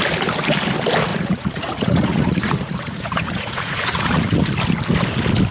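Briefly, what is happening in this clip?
Canoe paddle strokes splashing and water lapping and slapping against the hulls of two open canoes paddled together nose to nose, in irregular surges.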